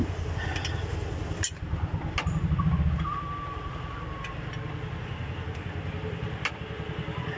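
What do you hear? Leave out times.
A running engine idles steadily underneath, with a few sharp metallic clicks from the wrench and socket as the Mitsubishi 4D56 cylinder head bolts are tightened.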